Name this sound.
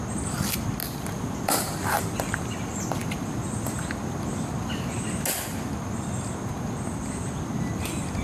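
heel clicks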